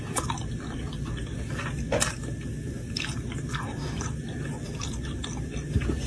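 Person chewing a mouthful of sausage with the mouth mostly closed: soft, wet mouth clicks and smacks at irregular intervals over steady low background noise.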